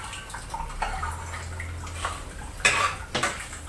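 Kitchen knife clicking and scraping on a plate as tofu is sliced, with small clinks of crockery and a louder clatter about two and a half seconds in. A loud rush of noise starts right at the end.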